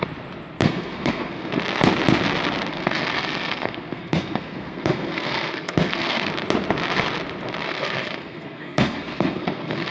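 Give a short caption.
A daytime batteria sanseverese, a firecracker barrage fired in rapid sequence: dense crackling punctuated by sharp, louder bangs.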